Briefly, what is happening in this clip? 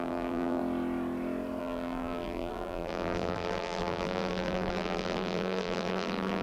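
Engine and propeller of a radio-controlled scale Junkers Ju 87 Stuka model droning steadily in flight.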